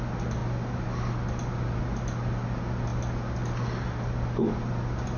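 Computer mouse clicks, a few at a time, over a steady low hum. About four and a half seconds in, a brief low thump is the loudest sound.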